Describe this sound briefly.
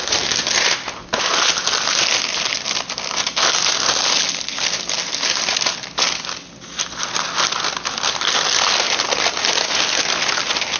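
Parchment paper crinkling as it is rolled and pressed around a log of cookie dough, in stretches of handling broken by short pauses.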